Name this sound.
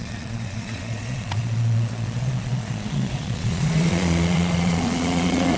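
car engine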